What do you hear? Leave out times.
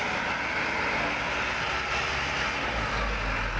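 Diesel engines of a Doosan DX55 excavator and a Thaco Forland dump truck running steadily while the excavator loads soil, with a couple of sharp knocks.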